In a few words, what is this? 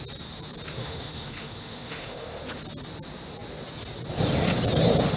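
insects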